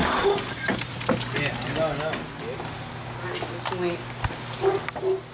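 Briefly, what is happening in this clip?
People's voices, indistinct talk and laughter.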